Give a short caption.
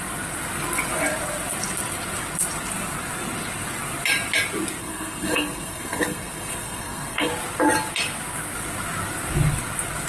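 Raw banana slices frying in shallow oil in a cast-iron pan, a faint steady sizzle. A steel spatula scrapes and taps against the pan a few times.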